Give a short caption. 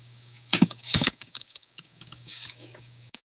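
Scattered computer keyboard keystrokes.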